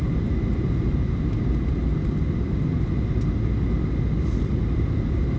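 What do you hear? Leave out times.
Jet airliner cabin noise heard from a window seat: a steady low rumble of engines and rushing air as the plane descends to land, with a faint steady high whine over it.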